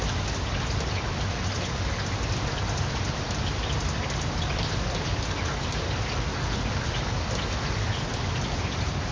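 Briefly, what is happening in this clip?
Steady rain falling, with single drops ticking sharply here and there.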